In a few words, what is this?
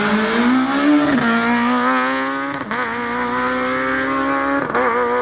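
race car engine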